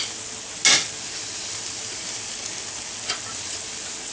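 A metal fork clicking sharply against a dinner plate twice in the first second, then once more faintly, over a steady low hiss.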